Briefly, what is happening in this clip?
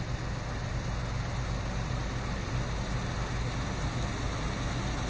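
Claas Trion 650 combine harvester running while cutting a cereal crop.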